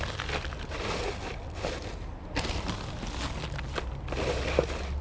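A hand rummaging in a plastic bag of hay: the plastic crinkling and the dry hay rustling as a handful is pulled out.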